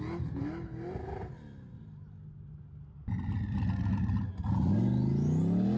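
A car engine burbles with a wavering pitch as it drives off, then fades. A small pickup truck's engine comes in suddenly loud about halfway through and revs up hard in one long rising pull as the truck accelerates away.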